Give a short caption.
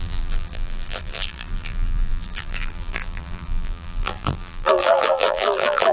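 Eggs being cracked against a stainless steel bowl, a few sharp clicks.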